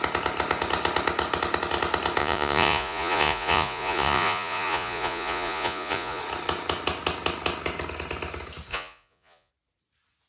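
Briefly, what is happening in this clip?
Small Sears Gamefisher 3 hp two-stroke outboard motor running on a test stand out of the water, its throttle worked up and down so the revs rise and fall. It runs pretty well.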